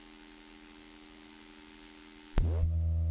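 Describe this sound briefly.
Steady electrical mains hum on an old lecture recording, with no speech.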